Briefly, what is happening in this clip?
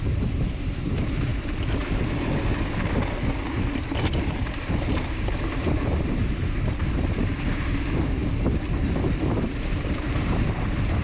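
Wind buffeting the microphone over the rumble of a mountain bike's tyres rolling fast on a dirt singletrack, with a few light clicks and rattles from the bike.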